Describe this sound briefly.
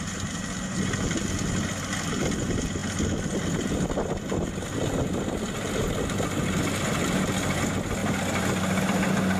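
Kubota DC-70 PLUS rice combine harvester running steadily as it cuts and threshes rice: a diesel engine hum over the rushing noise of the header and threshing machinery.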